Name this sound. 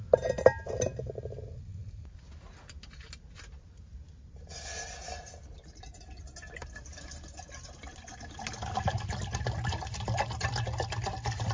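pouring water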